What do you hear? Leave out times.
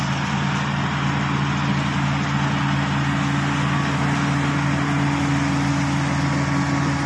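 Shantui SD16 crawler bulldozer's diesel engine running steadily under load as the blade pushes soil, one constant low drone that grows gradually louder as the machine comes closer.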